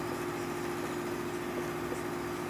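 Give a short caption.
Steady mechanical hum with a few pitched lines that shift in strength now and then, over faint scratches and taps of a marker writing on a whiteboard.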